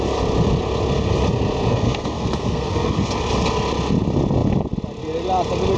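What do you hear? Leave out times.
Motorised two-wheeler running along a bumpy dirt track, engine hum under a rough rumble of wind and road noise on the microphone.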